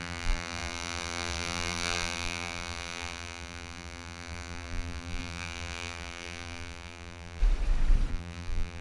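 Small waves surging and washing over shoreline rocks around an inflatable kayak, with wind rumbling on the microphone.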